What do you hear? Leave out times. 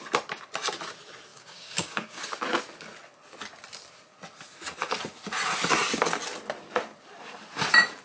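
Glass bubble tea cups clinking and knocking as they are unpacked from a cardboard box, with rustling and handling of the packaging.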